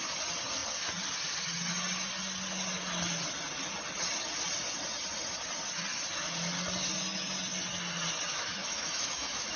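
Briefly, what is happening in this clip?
CNC plasma cutting torch's arc hissing steadily as it cuts through a square metal tube.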